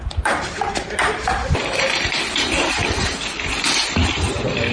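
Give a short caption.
Table tennis rally.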